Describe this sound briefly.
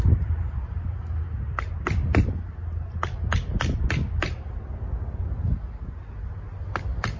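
Batoning a knife through a branch: a wooden baton knocks on the steel spine of the blade as it is driven into the stick against a wooden block, in quick runs of several strikes with pauses between.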